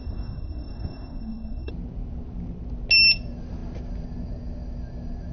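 Begode EX30 electric unicycle giving one short high beep about three seconds in as it powers up on freshly updated firmware. A faint steady high whine from the wheel follows, over a low hum.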